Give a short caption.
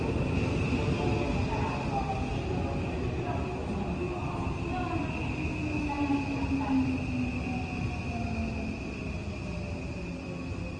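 Odakyu Romancecar EXEα (30000 series) electric train moving slowly along the platform, its motor whine falling in pitch as it slows to a stop.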